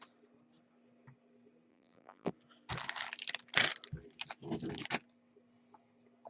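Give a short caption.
Hands handling trading cards and their plastic and foil packaging: scattered clicks and scrapes.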